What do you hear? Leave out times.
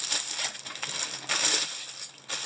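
Crinkling and rustling of the plastic-wrapped, rolled diamond painting canvas as it is handled and unrolled, in repeated bursts.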